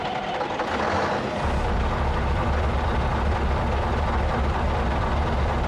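Truck engine running loudly and steadily, with a deep low rumble setting in about one and a half seconds in.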